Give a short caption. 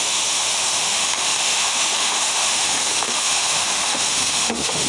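Heavy hail falling fast, a dense steady patter of hailstones striking.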